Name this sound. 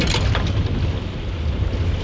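boat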